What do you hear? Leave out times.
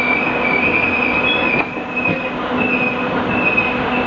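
Passenger train running along the rails, heard from inside the carriage, with a steady rumbling noise.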